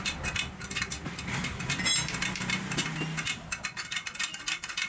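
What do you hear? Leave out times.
Dense, rapid metallic clicking and ticking from the spokes of a motorcycle spoked wheel on a truing stand being adjusted with a spoke wrench.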